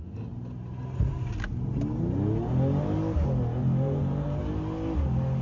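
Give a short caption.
Mercedes-AMG E53's turbocharged 3.0-litre inline-six under hard acceleration after a Stage 1 tune, heard from inside the cabin.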